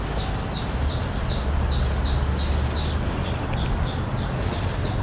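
Welsh Harlequin duckling peeping over and over, short high peeps about three a second that stop near the end, over a low steady rumble.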